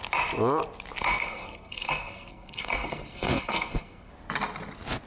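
Kitchen knife chopping red horn chillies on a wooden cutting board: a string of irregular knife strikes on the board, roughly one to two a second.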